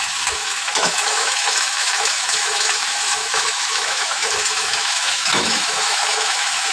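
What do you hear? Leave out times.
Chopped onions sizzling steadily in hot oil in a steel kadhai, stirred with a metal spatula that clinks and scrapes against the pan now and then.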